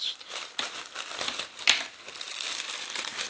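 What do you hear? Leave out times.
Plastic mailing bag crinkling and rustling as it is torn open by hand and the garment inside is pulled out, a dense run of small crackles.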